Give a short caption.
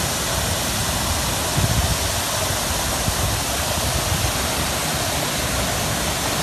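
Fountain jet and its ring of spray nozzles splashing steadily into a reflecting pool, an even, unbroken hiss of falling water.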